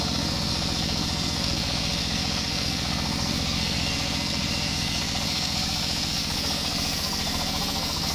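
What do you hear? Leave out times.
Engine-driven table circular saw ripping a coconut-wood beam.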